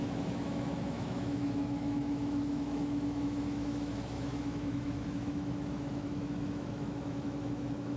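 A steady mechanical hum over a constant rush of noise, without a break.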